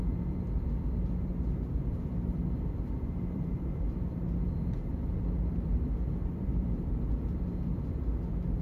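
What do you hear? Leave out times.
Steady low drone of the ferry Blue Dolphin under way, engine rumble and hull vibration heard inside a cabin. A low hum in it swells and fades in a slow beat, over a faint steady high whine.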